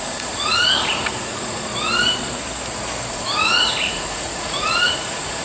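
A short chirping call that rises and then falls, repeated about every second and a bit, over a steady high-pitched insect drone. A single sharp click sounds just after the start.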